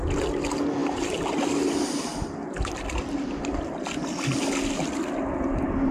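Water sloshing and splashing as a hooked trout thrashes at the surface close by, with wind buffeting the microphone.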